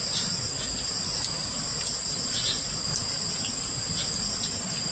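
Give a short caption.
Steady, high-pitched drone of insects, with a few sharp clicks scattered through it.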